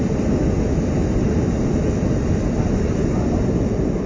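Hot-air balloon propane burner firing in one long, loud, steady blast, a rushing noise heavy in the low end.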